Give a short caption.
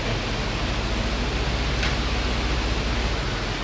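Steady noise and low hum of concrete pumping machinery running while a ground-floor slab is poured.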